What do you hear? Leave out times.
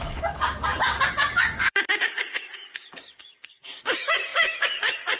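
Human laughter in runs of quick 'ha-ha' bursts.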